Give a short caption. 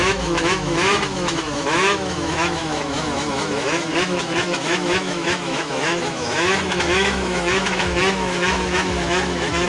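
Motorcycle engines revving up and down over and over, loud, with the engines of other slow-moving parade vehicles running underneath.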